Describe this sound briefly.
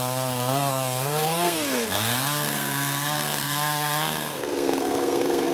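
Chainsaw engine running and revving up and down again and again, cutting into a fallen log.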